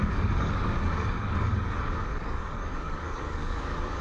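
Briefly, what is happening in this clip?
Go-kart engine heard from on board at racing speed.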